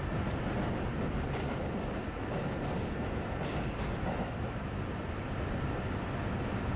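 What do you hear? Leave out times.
Cabin noise of a Chiyoda Line commuter electric train running between stations: a steady rumble of wheels on rail with a faint high tone and a few light clicks.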